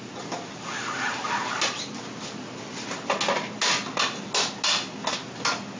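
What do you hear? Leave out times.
Sharp clicks and knocks of a folding camping bed being handled: a soft rustle.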